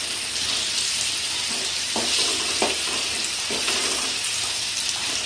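Potato chunks sizzling steadily in hot oil in a frying pan, with a wooden spatula scraping against the pan a few times as the pieces are turned over.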